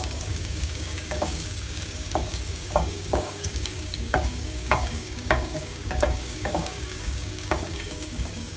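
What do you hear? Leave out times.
Minced garlic and ginger sizzling in hot oil in a nonstick pan.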